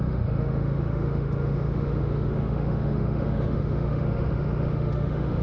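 Motorcycle engine running steadily on the move, a constant engine hum under even wind and road noise.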